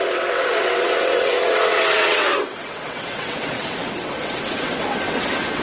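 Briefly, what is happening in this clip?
Nickel Plate Road 765, a Lima-built 2-8-4 Berkshire steam locomotive, sounding its multi-note chime whistle in three long blasts over the noise of the running train.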